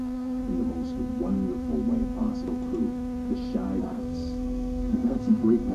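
A faint, steady buzzing hum on one low pitch, with faint indistinct voices underneath.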